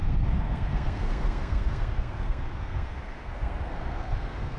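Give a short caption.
Wind rumbling on the microphone.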